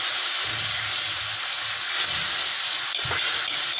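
Milk cream (malai) sizzling steadily as it melts in a hot nonstick kadai, with a spoon starting to stir it near the end.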